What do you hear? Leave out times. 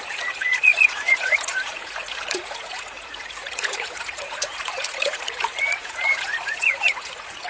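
Stream water running over rocks.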